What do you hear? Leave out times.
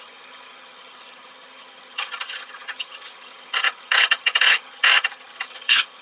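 Irregular clicks, taps and clatter of a cordless drill's motor and plastic housing being handled and worked on at a workbench.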